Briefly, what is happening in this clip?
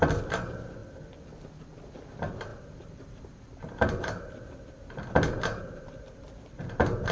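Guinea pig drinking from a cage water bottle.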